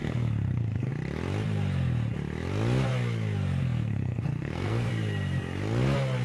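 Bajaj Boxer 100cc single-cylinder four-stroke engine heard at the exhaust, revved up and let back down about four times, the loudest blips about two and a half and five and a half seconds in.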